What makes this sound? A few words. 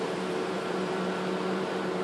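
boat engine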